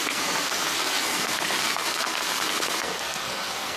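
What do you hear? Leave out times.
Hot oil in a cast-iron camp oven sizzling and crackling as potato chips deep-fry. It is a dense, steady hiss full of fine crackles that changes abruptly a few times.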